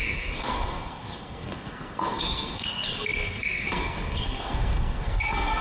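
Tennis rally on a hard court: a handful of sharp racket-on-ball hits and ball bounces about a second or more apart, with short high squeaks of tennis shoes on the court between them.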